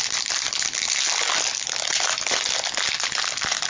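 Crinkly plastic wrapper of a trading-card pack being handled and pulled open, with continuous crackling and many small clicks.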